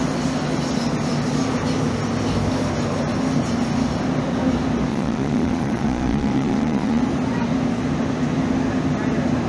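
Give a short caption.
Calgary CTrain light-rail train running along the track, heard from inside the car: a steady rumble with a constant low hum from the running gear and motors.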